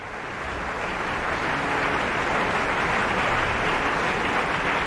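Large concert audience applauding, a dense steady clatter of clapping that fades in over the first second or so.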